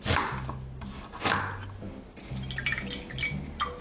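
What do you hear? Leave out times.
A knife cutting a lime into wedges on a wooden chopping board.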